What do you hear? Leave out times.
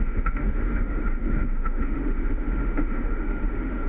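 Jeep Wrangler engine running steadily while driving an off-road course, with a slightly wavering drone and a deep rumble. A few light clicks are heard now and then.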